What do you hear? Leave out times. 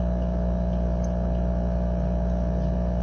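Small reef aquarium's pump and filter running, a steady low hum with water circulating.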